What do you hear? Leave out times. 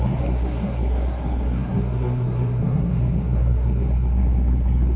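A diesel engine running steadily with a deep, even hum.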